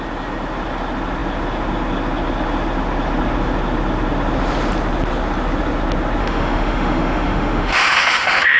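Truck engine and road noise in the cab of a moving convoy truck, a steady rumble growing slowly louder. About seven and a half seconds in it cuts off abruptly and a loud hissing burst follows for about a second.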